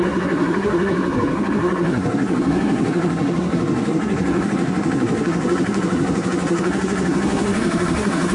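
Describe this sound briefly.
An engine running steadily at close range, a constant hum with a fast, even pulse.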